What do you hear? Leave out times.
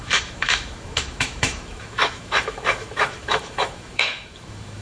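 Wooden pepper mill being twisted by hand over a bowl.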